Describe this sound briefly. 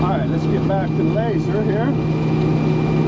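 Hydraulic circular sawmill running with a steady drone, its large blade sawing boards off a white pine cant.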